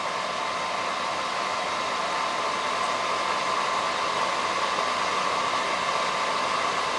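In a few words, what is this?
projector fan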